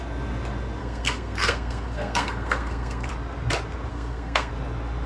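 Hard plastic tool case and its bagged contents being handled: scattered short clicks and crinkling rustles, about seven of them, over a steady low hum.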